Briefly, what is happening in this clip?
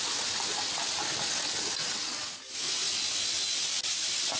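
Potato fries deep-frying in hot oil in a wok: a steady sizzle, with a few sharp clicks of a metal slotted spoon.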